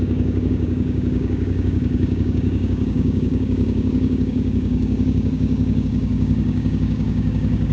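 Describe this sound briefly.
2021 Yamaha Tenere 700's 689 cc parallel-twin engine idling steadily.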